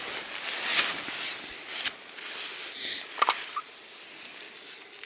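Soft rustling of fabric close to the microphone, with a few sharp handling clicks and knocks, the loudest a double click about three and a half seconds in. It then fades away.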